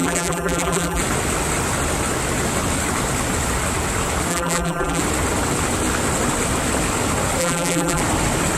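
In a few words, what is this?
ambient noise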